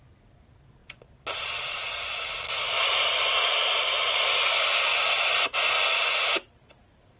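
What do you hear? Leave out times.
Realistic TRC-214 CB walkie-talkie switched on, its speaker hissing with loud receiver static.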